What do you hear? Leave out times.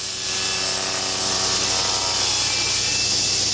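Table saw running and cutting a small strip of wood along the fence to shape a molding profile: a steady motor drone under a bright, hissing cutting noise.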